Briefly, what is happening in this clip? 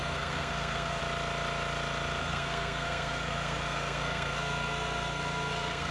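Performance Built gas log splitter's small engine running steadily, its pitch dipping briefly a few times under load as logs are split.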